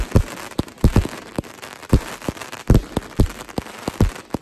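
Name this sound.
fireworks cake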